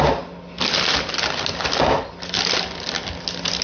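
Plastic cheese packets crinkling as they are handled and set into a clear plastic storage bin, with two louder knocks, one just after the start and one about two seconds in.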